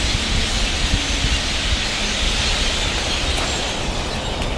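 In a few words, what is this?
blackbird flock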